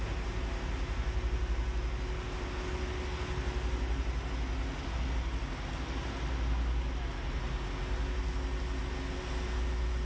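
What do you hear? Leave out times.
Ship's engines running steadily, churning the water white under the stern: a heavy low rumble under a rushing wash and a steady hum.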